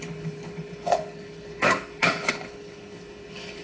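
A few sharp knocks and clacks of hard objects being set back in a kitchen cupboard, the loudest just under two seconds in with another close after, over a faint steady hum.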